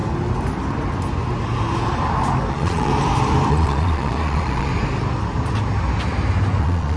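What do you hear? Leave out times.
Steady road-traffic noise: a low rumble with a hiss spread above it.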